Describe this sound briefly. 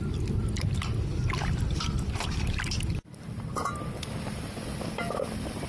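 Hands sloshing and splashing peeled papaya, potato and carrot around in a metal basin of water.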